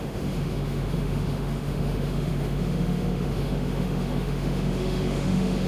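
Steady low mechanical hum with several held low tones, one of which swells near the end.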